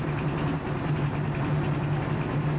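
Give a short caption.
Engine-driven mobile rice mill running steadily while it husks paddy fed from its hopper.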